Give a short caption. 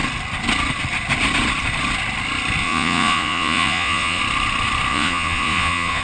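Dirt bike engine running under the rider, revving up and down over rough trail.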